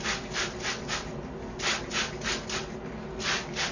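Detangling brush raked through type 4 natural hair in quick, hissing strokes, about three a second, with a short pause about one and a half seconds in.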